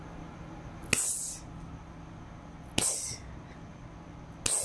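Small dog snorting sharply through its nose three times, about two seconds apart, each a short hissing huff, while sniffing at its fabric dog bed.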